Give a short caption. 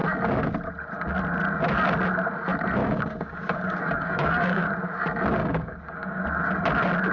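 Rowing shell under way with the crew rowing: water rushing along the hull and oars knocking in their oarlocks.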